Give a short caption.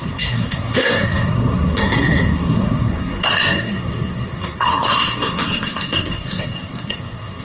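Hand-cranked steampunk cocktail shaker being cranked.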